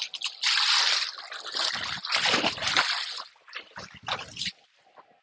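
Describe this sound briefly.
Shallow water sloshing and trickling close to the microphone.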